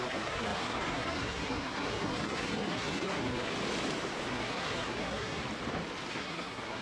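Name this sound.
ocean waves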